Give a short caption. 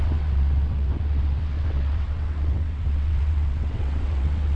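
Wind buffeting the microphone over the rush of water along the hull of a Sea Ray 480 Sedan Bridge cruising at speed, with the low drone of its twin engines underneath.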